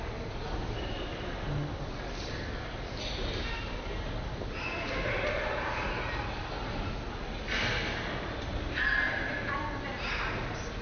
vancouver, west hastings, simon fraser university, moving stair
in the simon fraser university, first floor, the steady sound of the moving stairs, some people coming upwards
soundmap international
social ambiences/ listen to the people - in & outdoor nearfield recordings